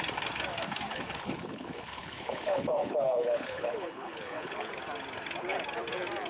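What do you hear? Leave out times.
Single-engine light aircraft piston engines and propellers.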